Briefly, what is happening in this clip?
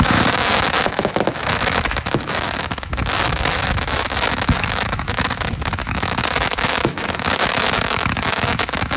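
Ground-launched fireworks going off continuously.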